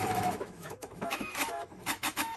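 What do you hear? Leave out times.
Electric sewing machine running steadily, stitching a seam.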